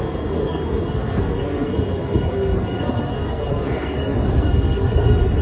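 Hiroden 3900-series articulated tram running past close by on street track, its wheels rumbling steadily on the rails with a thin steady whine above. A loud low thud comes right at the end.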